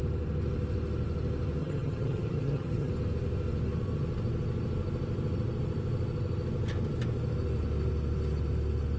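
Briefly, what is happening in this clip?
Engine of a farm vehicle running steadily, heard from inside its cab while it drives a bumpy field road. The engine note shifts a few times along the way.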